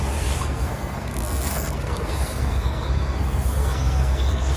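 River water rushing and sloshing around an angler wading slowly into a shallow river, under a steady low rumble.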